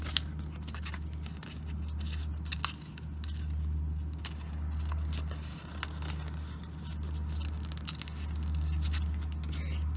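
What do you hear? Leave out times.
Origami paper being folded and creased by hand: soft crinkles, scratches and small clicks scattered throughout, over a steady low hum that swells and dips.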